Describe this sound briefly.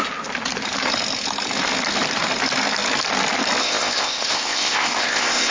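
A bicycle being ridden over a rough dirt trail.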